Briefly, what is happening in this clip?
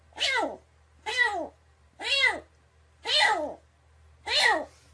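A spotted cat meowing with its head in a mug of water.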